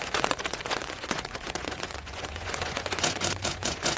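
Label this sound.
rain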